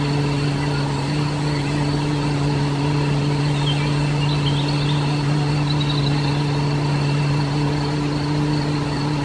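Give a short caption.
A woman humming one long, low, steady tone on a single pitch through a slow exhale: the Qi Gong healing sound of the lungs, made softly without pushing the air out. Faint bird chirps come through a couple of times.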